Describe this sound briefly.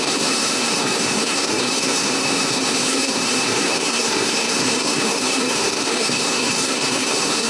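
OXO Brew conical burr coffee grinder grinding coffee beans.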